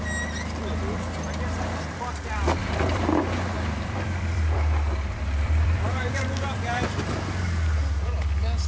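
Rock-crawling Jeep Wrangler's engine running at low revs as it creeps over boulders, a steady low rumble that grows a little louder in the second half as it comes close.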